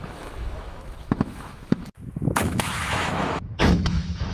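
Gunfire on a military firing range: a few faint shots in the first two seconds, then several loud reports, the last trailing off in a long low echo.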